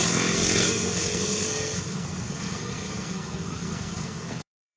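A motor vehicle engine running, a steady low hum under a broad rush of noise, cutting off suddenly about four and a half seconds in.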